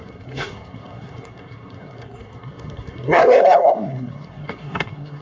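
A dog barks briefly a little past halfway through, the loudest sound here. Around it there is only a low, steady hum for a couple of seconds and a few faint clicks.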